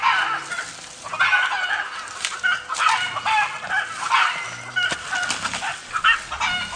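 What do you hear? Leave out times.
Chickens clucking, mixed with the rustle and crackle of dry peanut plants being pulled up by hand and heaped.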